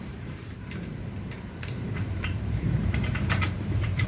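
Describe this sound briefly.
Steel clutch parts and tools clinking and scraping against each other and the aluminium case of a Toyota Harrier automatic transmission as the clutch pack is worked loose and lifted out by hand, in irregular sharp clinks and knocks.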